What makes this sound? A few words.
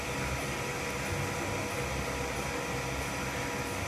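hum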